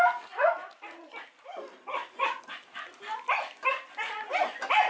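A puppy eating canned dog food from a metal bowl, making quick short whines and squeaky grunts, several a second.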